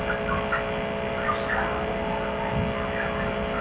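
Steady electrical hum with background hiss, in a pause between speech.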